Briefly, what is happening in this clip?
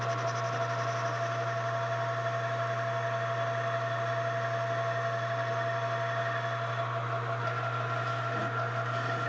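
Metal lathe running.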